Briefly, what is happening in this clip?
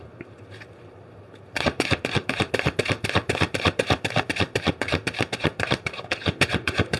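A tarot deck being shuffled by hand. A few faint taps come first.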